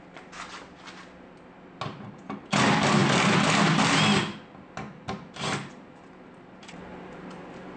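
Milwaukee cordless driver running in one burst of about a second and a half, turning a screw in a Jeep's tail light housing. Light plastic clicks and taps come before and after.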